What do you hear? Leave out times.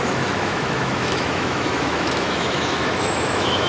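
Vintage tractor engines running as the tractors drive past one after another.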